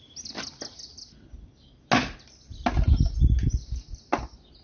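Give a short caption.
Axe strikes splitting firewood: sharp wooden cracks.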